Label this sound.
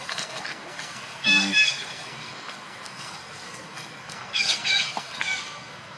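monkey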